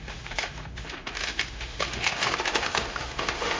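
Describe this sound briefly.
Brown kraft paper bag being handled and crinkled.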